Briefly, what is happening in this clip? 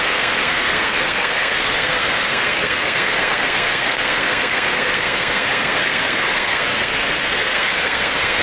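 Steady, unchanging hiss with no other sound in it, the background noise of an old film's soundtrack transfer.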